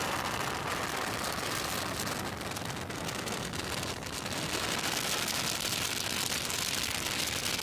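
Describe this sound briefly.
Bajaj Pulsar 150 single-cylinder motorcycle cruising steadily at about 75 km/h: an unbroken rush of wind and engine noise with no changes in pace.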